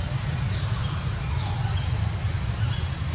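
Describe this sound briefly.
Outdoor ambience of a steady high-pitched insect drone, with a bird giving short falling chirps in scattered runs, over a steady low hum.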